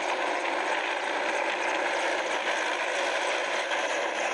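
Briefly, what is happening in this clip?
Large military transport helicopter flying low overhead, its rotors and turbine engines making a steady, rough noise without a break.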